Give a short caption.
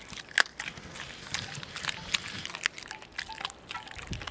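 Landseer Newfoundland puppy chewing a raw chicken leg: wet smacking and slurping, broken by irregular sharp clicks and cracks of its teeth on the bone.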